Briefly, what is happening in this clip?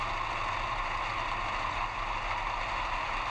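B-Mod dirt-track race car's engine running steadily, heard from inside the cockpit, its pitch drifting only slightly with no hard revving.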